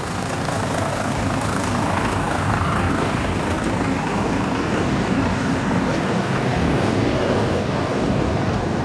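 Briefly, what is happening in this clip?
Mitsubishi Fuso Aero Midi bus's 6D17 inline-six diesel engine idling steadily.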